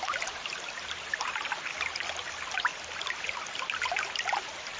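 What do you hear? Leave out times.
Several small birds chirping and singing in quick, overlapping calls.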